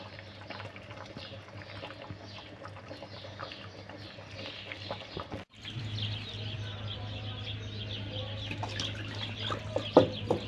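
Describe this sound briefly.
Hands washing and scraping a singed sheep's head and trotters in a metal basin of water: splashing and dripping with scattered sharp clicks and knocks.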